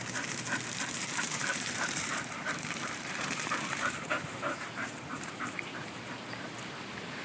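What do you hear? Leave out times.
English bull terrier panting hard and fast close to the microphone.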